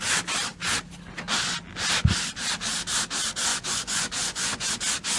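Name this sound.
sanding block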